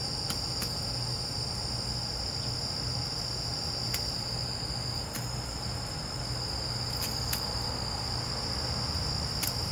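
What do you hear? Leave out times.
Crickets chirring in a steady high-pitched drone, with a few faint sharp clicks here and there.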